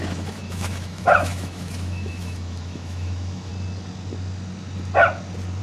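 A dog barking twice, two short single barks about four seconds apart.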